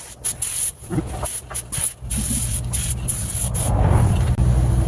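Compressed-air paint spray gun hissing in a run of short bursts as the trigger is pulled and released, spraying a coat of enamel. The bursts stop about three and a half seconds in, leaving a steady low hum, likely the air compressor running.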